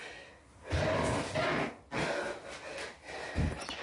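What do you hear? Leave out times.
Heavy breathing of a boy doing sit-ups.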